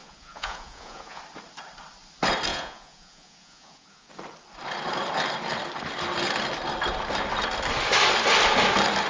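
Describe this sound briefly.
Long rough-sawn wooden boards dragged across dry leaves and dirt.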